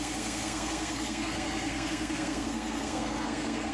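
Air compressor running steadily and feeding a gravity-feed spray gun, with the hiss of air and clear lacquer being sprayed.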